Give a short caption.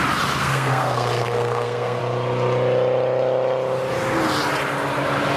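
Several cars driving past one after another through a racetrack corner, their engines running hard. Each engine note jumps and slides in pitch as the car comes by.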